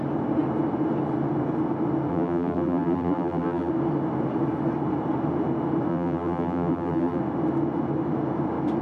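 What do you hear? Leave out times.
Steady cabin noise of a Boeing 737-800 in flight: the CFM56-7B engines and the airflow along the fuselage make an even roar with a low hum, and a few faint clicks sound through it.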